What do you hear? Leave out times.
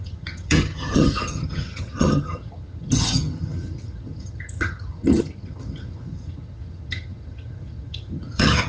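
Close-up eating sounds: chewing mouthfuls of rad na noodles in gravy, with a metal spoon and fork clinking and scraping against the bowl in scattered short sounds.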